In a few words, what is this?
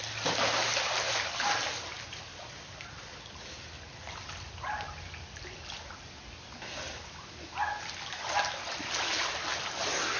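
water splashing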